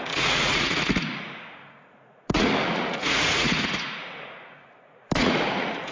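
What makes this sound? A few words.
firework cake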